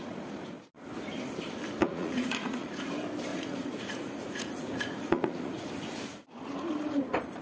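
Fried potato chips being tossed and shaken in a bowl: scattered clicks and light rattling over a steady hiss, with the sound briefly cutting out twice.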